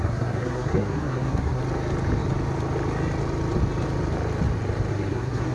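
Motor scooter engine running steadily at an even speed, with a continuous low hum.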